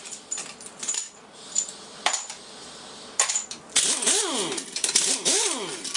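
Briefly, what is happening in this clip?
Pneumatic impact wrench run in several short bursts, its pitch rising and falling as it spins up and winds down on the assembly's bolts. Loose steel parts clink and clatter on the steel workbench between the bursts.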